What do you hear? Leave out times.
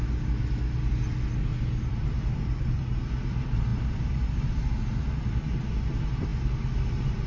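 Steady engine and road rumble inside a moving car's cabin.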